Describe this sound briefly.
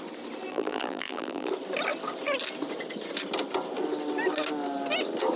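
Metal clinks and knocks as the rear hub nut is spun off with a cross wrench and the hub assembly is pulled off and set down.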